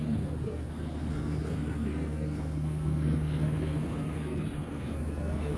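A steady low machine-like hum under a continuous rushing noise, level throughout with no clear events.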